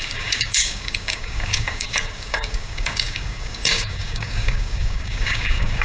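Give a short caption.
Metal carabiners and climbing hardware clicking and clinking as they are handled.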